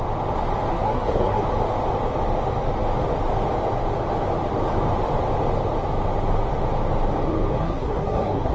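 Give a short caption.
JR Hokkaido 721 series 3000 subseries electric train running at speed, heard from inside the car: a steady rumble of wheels on rail and running gear.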